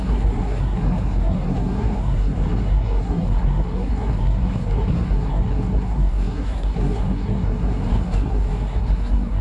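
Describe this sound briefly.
Steady low rumble of a car driving slowly, heard from inside the cabin: engine and tyre noise on the road surface.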